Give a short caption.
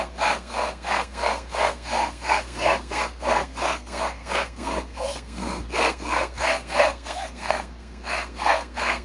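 Bow drill being worked on eastern hemlock.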